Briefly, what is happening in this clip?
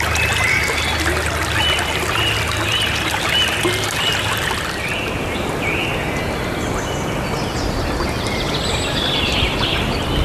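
Shallow woodland stream trickling and babbling over gravel.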